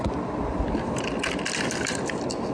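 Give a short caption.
Small die-cast metal toy vehicles clicking and clattering as they are handled and set in place.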